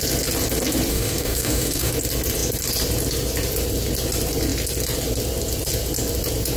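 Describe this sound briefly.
Egg-battered stuffed poblano peppers (chiles rellenos) frying in shallow hot oil.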